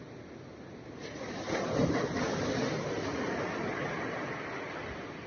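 Waves breaking on a sandy beach: steady surf noise, with one wave surging in about a second in, peaking and then washing out slowly over the next few seconds.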